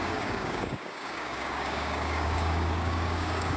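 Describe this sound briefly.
Heavy diesel engines of earthmoving machines (dump trucks and a bulldozer) running steadily with a deep, even drone.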